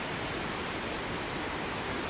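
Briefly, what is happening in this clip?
A waterfall in flood, swollen brown river water pouring over rock ledges into a churning gorge, making a steady, even rush of water.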